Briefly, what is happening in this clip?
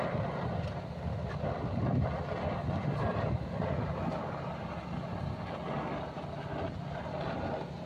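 Gas brazing torch hissing steadily while a copper refrigerant line is brazed onto a replacement compressor, over a steady low machine hum.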